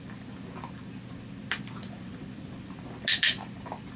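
Dog-training clicker: a loud, sharp double click about three seconds in, press and release, with a fainter click earlier. It is the marker that tells the puppy it has lain down correctly and a treat is coming.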